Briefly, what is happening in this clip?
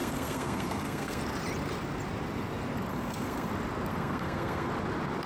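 Steady hum of city road traffic, cars passing without a break.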